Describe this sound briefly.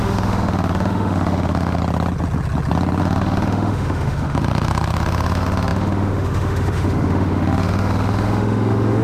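Sport motorcycle's engine running while riding through traffic.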